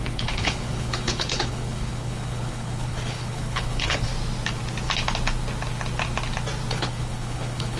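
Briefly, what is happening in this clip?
Typing on a computer keyboard: irregular runs of keystrokes with short pauses between them, over a low steady hum.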